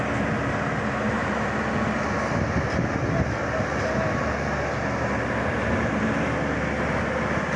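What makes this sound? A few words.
combine harvester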